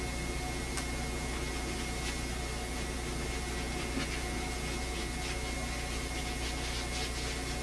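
Steady hiss with a constant low hum: the background noise of an old VHS camcorder recording in a small room.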